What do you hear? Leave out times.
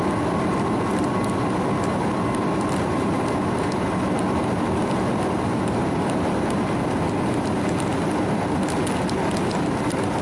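Airbus A330-300's jet engines at takeoff thrust, heard inside the cabin over the wing along with runway rumble as the airliner accelerates on its takeoff roll. The noise is loud and steady.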